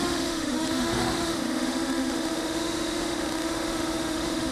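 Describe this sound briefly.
TenTech Thug 250 FPV racing quadcopter's brushless motors and propellers, heard from its onboard camera: a steady buzzing whine whose pitch rises and falls with the throttle.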